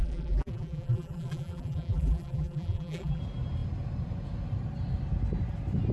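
Steady low rumble of a car's engine and tyres heard from inside the cabin while driving, with a brief break about half a second in.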